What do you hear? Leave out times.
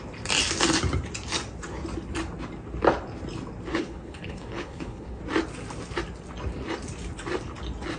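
Close-miked eating sounds: chewing and biting into cabbage-leaf wraps, with utensils clicking against dishes.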